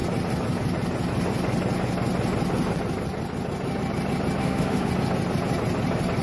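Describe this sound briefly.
John Deere 720 two-cylinder diesel tractor engine running steadily with a fast, even beat after its head gasket repair.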